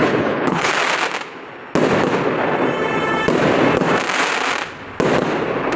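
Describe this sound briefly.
Kimbolton Fireworks 'Warlord' 19-shot, 30 mm fireworks cake firing its sequence.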